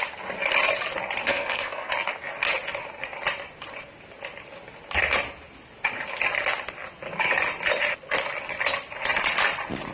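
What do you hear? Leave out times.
Plastic treat-dispensing tumbler toy rattling and clattering on a tile floor as a cat bats and rolls it: irregular clicks and rattles with short pauses.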